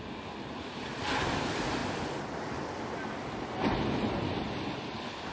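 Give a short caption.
Ocean surf washing up the beach.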